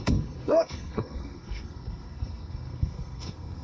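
A thrown toy basketball landing with two quick knocks right at the start, followed by a person's short 'Oh' reacting to the shot.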